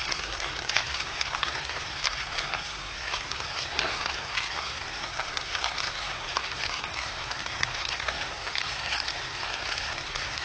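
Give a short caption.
Large building fire burning steadily, a continuous hiss of flame with many small crackles and pops scattered throughout.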